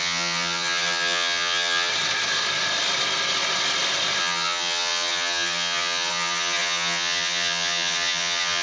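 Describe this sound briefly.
Table saw running steadily at speed while a board is crosscut on a homemade crosscut sled.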